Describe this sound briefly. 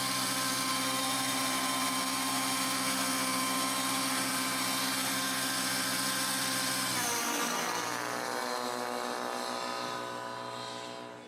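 Align T-REX 700N nitro RC helicopter's YS 120SR two-stroke glow engine with a tuned pipe, running at flight speed with the rotor.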